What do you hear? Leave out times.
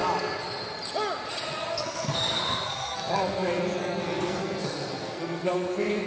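Basketball game on a hardwood court in a large gym: the ball bouncing, with indistinct voices of players and spectators throughout.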